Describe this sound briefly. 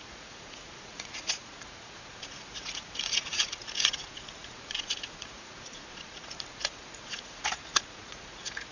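Water gurgling in a plastic bottle dipped under the lake surface.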